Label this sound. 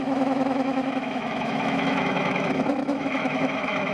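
lathe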